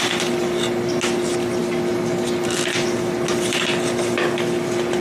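Plastic accordion side panels of a window air conditioner clicking and rattling as they are handled and unfolded, in several short clusters, the sharpest click about a quarter second in.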